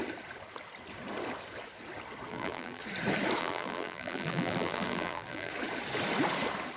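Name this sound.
lake waves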